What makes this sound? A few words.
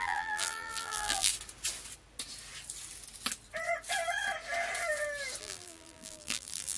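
rooster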